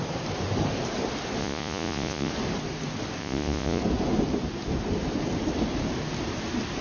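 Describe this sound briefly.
Thunderstorm: steady rain with thunder rumbling several times in low swells.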